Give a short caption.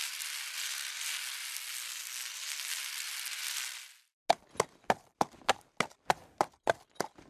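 Miniature DIY chaff cutter running, its small motor and blade whirring steadily as they shred grass.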